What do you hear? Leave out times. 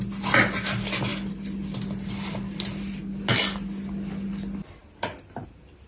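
Chef's knife chopping raw green banana on a wooden cutting board: a few sharp knocks of the blade hitting the board over a low steady hum.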